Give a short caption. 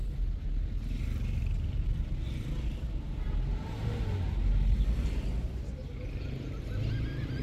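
Steady low rumble of a moving vehicle.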